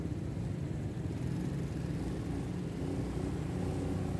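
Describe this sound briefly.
A motorcycle engine running in slow, dense road traffic.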